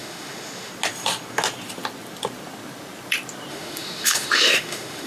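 A metal spoon clicking and scraping against a plastic food box while scooping out peeled kiwi, mixed with biting and chewing. About eight short, sharp clicks are scattered through the middle, and the loudest pair comes just before four and a half seconds in.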